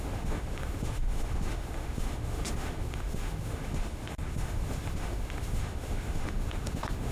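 Footsteps of a person walking on a paved path with snow and grit on it: irregular short crunching steps over a steady low rumble.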